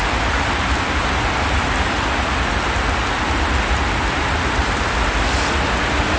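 Steady wind rumble on the microphone with an even hiss behind it, no distinct events.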